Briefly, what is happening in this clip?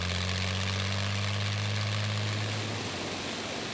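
Rolls-Royce Merlin 22 V12 aero engine with propeller running on a test-stand trailer.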